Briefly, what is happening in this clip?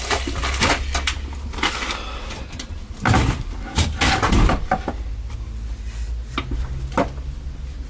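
Scattered clicks, knocks and rattles of small tools and metal parts being handled and set down.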